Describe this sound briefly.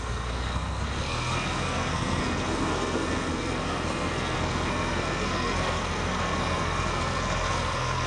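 Caterpillar 10.3-litre inline-six turbo diesel of a Sterling L9511 dump truck running.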